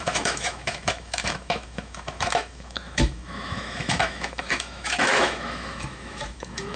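Hot Wheels blister pack being opened by hand: a string of sharp plastic and cardboard clicks and crackles, with one louder tearing crackle about two-thirds of the way through.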